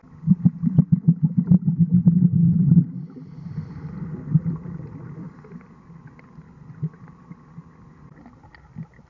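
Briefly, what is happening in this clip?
Muffled underwater sound heard through a camera housing.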